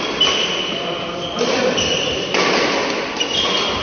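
A badminton doubles rally: rackets strike the shuttlecock about four times, roughly a second apart, with short high squeaks of shoes on the court mat between the hits, in an echoing sports hall.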